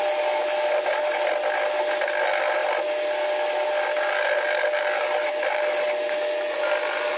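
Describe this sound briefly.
A gouge cutting into an ash log spinning on a 1970s Coronet wood lathe: a continuous scraping of the tool against the wood over the steady hum of the lathe. The log is being roughed down and its bark taken off.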